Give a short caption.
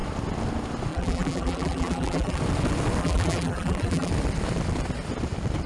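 Race truck engine running hard around an oval track, heard from a dash camera inside the cab: a loud, dense rumble with the engine pitch rising and falling as the truck laps.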